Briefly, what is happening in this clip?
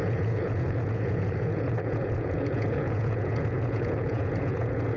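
Steady wind and road rumble on a camera mounted on a moving bicycle, with a few faint clicks.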